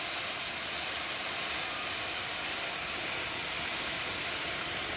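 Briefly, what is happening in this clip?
Fountain fireworks on a tall kambam tower spraying sparks, making a loud, steady hissing rush much like a jet engine, with a few faint short whistles through it.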